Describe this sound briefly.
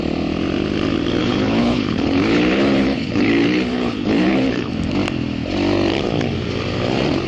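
Dirt bike engine revving hard and dropping back, over and over, as the bike is ridden around a motocross track, heard from on board.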